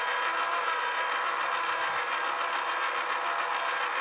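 Small electric motor of a toy pottery wheel running steadily, a level whine of several tones as the plastic turntable spins.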